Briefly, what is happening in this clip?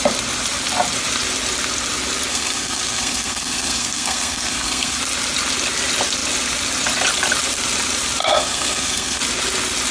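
Chicken pieces frying in a cast iron skillet, a steady sizzle. A few light clinks of a spatula against a tin can sound over it.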